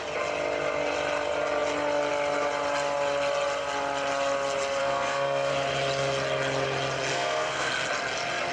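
MX-2 aerobatic airplane's modified Lycoming piston engine and MT propeller running at high power on a low pass, the engine note slowly falling in pitch and a little quieter near the end.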